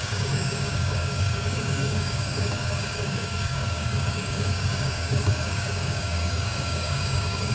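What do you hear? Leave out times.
Laser engraver running while it engraves: a steady mechanical whir with a few constant tones over a low, unsteady hum, from the laser head's cooling fan and the gantry's drive motors.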